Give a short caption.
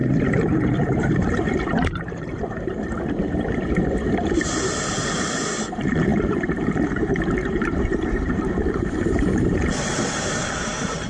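Scuba diver breathing through a regulator underwater.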